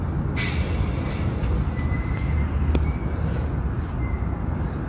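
Steady low outdoor rumble, with one short faint click about three seconds in.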